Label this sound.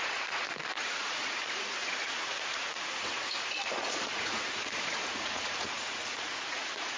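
rain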